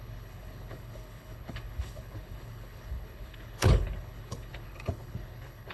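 Jeep Wrangler driver's door slammed shut once, about three and a half seconds in, over the low steady hum of the idling engine. A few light clicks and knocks come before the slam.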